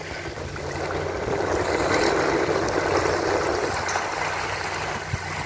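Outdoor rush of wind and lake water washing at the shore, swelling about two seconds in and easing after about four seconds, over a faint low steady hum.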